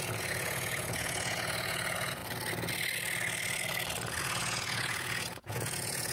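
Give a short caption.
Scroll saw running, its fine blade cutting thin wood stock. The saw's noise stops abruptly several times for a moment.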